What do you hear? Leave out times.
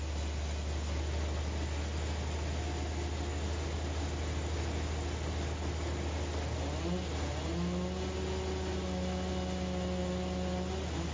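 Large vertical band sawmill running with a steady deep hum.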